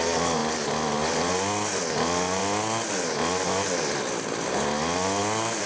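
Two-stroke string trimmer engine running after a fuel line replacement, revved up and down about five times with the throttle, then dropping back toward idle near the end.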